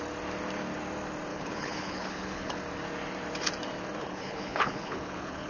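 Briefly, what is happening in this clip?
Small Mercury outboard motor running steadily, pushing a heavily laden inflatable dinghy.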